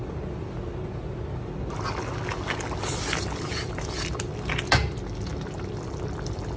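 Blended chilli paste frying in hot oil in a wok, sizzling and crackling as it is stirred with a metal spatula while it cooks down for sambal; the crackling starts about one and a half seconds in, with one sharp knock of the spatula on the pan about four and a half seconds in.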